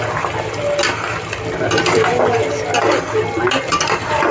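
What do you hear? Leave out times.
Metal spatula scraping and knocking irregularly against the sides of an aluminium pressure cooker as mutton pieces are stirred in a thick onion-and-yogurt gravy. The gravy sizzles steadily underneath.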